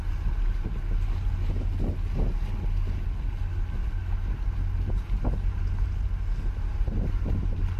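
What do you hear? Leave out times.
Steady low drone of a large container ship and its escort tug passing close by, with wind on the microphone and water washing against concrete breakwater blocks.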